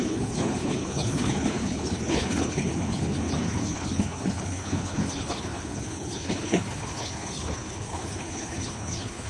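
Electric commuter train of the Toyama Chihō Railway moving away down the line: a low rumble that slowly fades, with scattered clicks of wheels over the rails.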